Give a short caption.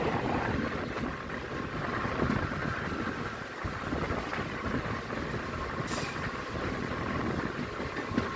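Express passenger train running along the track, heard from an open coach window.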